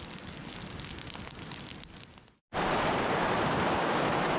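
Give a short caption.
Rain: separate drops pattering on a surface.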